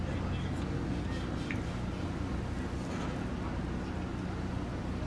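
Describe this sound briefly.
Outdoor field ambience: a steady low rumble of wind on the microphone, with faint, distant shouts from players on the pitch.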